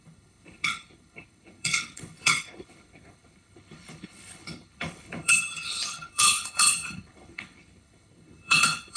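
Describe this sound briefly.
Metal spoon and fork clinking against a ceramic dinner plate while eating.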